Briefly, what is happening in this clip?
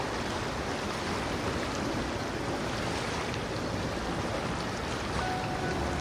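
Steady wash of outdoor noise at a marina dock, wind and lapping water, with no distinct events.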